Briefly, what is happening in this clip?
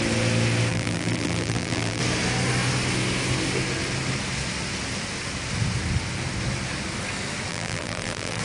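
Street traffic at an intersection.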